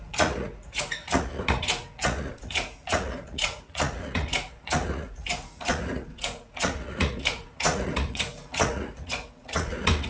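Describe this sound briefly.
A keyway broach is pushed through a gear's bore in a shop press, giving a run of sharp clicks and scraping as it cuts.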